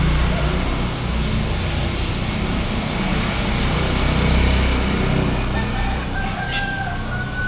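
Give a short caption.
Roosters crowing.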